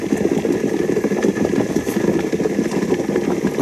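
Hot water bath on a stove bubbling just below the boil around a bucket of honey, a steady low rumbling simmer.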